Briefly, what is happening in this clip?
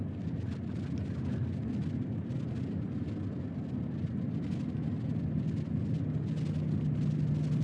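Semi-truck driving on a country road: the diesel engine running steadily under tyre and road noise.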